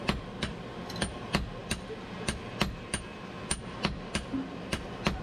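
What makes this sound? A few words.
hammer on anvil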